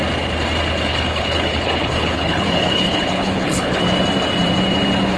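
Heavy diesel engine of a Tatra trial truck running at low revs as the truck crawls over a steep bank; its note rises a little and holds from about halfway through. A thin, steady high-pitched tone sounds over it.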